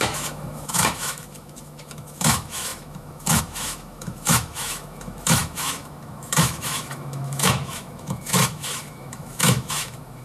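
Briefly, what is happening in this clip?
Kitchen knife slicing vegetables by hand on a wooden cutting board.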